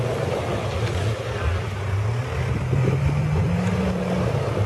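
Jeep engine pulling at low speed as the Jeep crawls through a deep mud trench. It revs higher about three seconds in, then eases back.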